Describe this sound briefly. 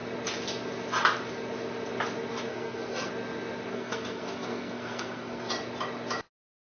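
Steady electrical hum with scattered light metallic clicks and knocks as hoist mounting hardware is handled and worked with a wrench.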